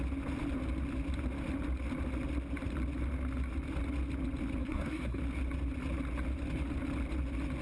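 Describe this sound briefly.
Steady rush of wind over an ultralight aircraft gliding with its engine shut off, buffeting the exposed camera microphone with a constant low rumble.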